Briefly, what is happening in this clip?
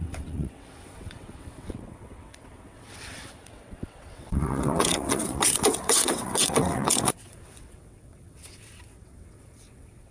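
Ratchet wrench clicking on the front suspension bolts.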